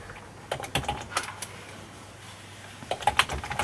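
Typing on a computer keyboard: a short run of keystrokes about a second in, a pause, then another run near the end.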